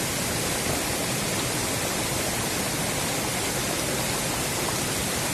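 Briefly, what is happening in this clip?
Small rocky stream in tropical forest, its water rushing steadily, heard close to the water.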